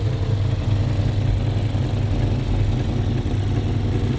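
1953 Studebaker Commander V8 engine idling steadily with the hood open, running smoothly.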